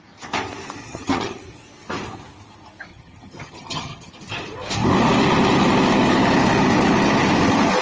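QT4-18 automatic hydraulic concrete block machine working through its cycle: scattered metal clanks and knocks as the mould and pallet move, then about five seconds in the mould's vibration starts, a loud steady rattling drone that cuts off sharply near the end.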